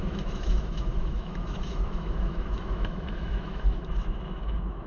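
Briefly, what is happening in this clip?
Mountain bike rolling fast down a dirt track: wind buffeting the microphone as a steady rumble, tyre noise over the dirt, and frequent sharp knocks and rattles from the bike over bumps.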